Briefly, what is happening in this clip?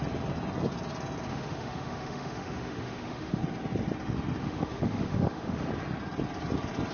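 Small motorboat's engine running steadily.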